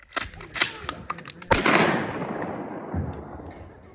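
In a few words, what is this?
handgun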